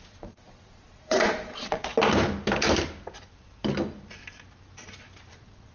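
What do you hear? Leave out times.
Knocks and clicks of wood blocks and bar clamps being handled.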